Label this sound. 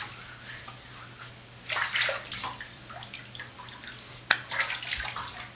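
bathtub water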